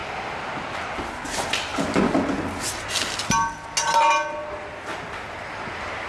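Metal knocking against metal: some scraping and rustling, then a sharp ringing clank about three and a half seconds in, followed half a second later by a clatter of several ringing clanks.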